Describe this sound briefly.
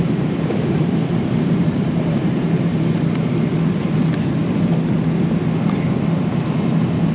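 Boeing 777-300ER cabin noise in flight: the steady roar of airflow and engines heard from an economy seat, with a steady low hum underneath.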